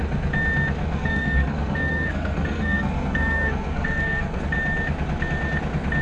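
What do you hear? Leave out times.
Heavy truck's reversing alarm beeping at an even pace over the diesel engine running, the truck backing up.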